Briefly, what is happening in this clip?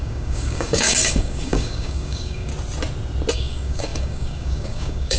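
Cutlery clinking and scraping against a dish while Maggi noodles are eaten.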